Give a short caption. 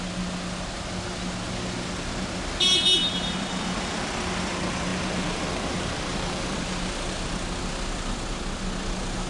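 Road traffic with vehicle engines running past and a steady low hum.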